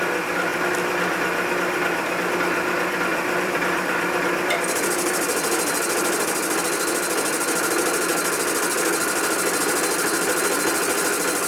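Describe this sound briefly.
Vertical milling machine spindle running a boring head that cuts down the welded aluminium exhaust spigot of a Harley-Davidson panhead cylinder head, a steady machining noise.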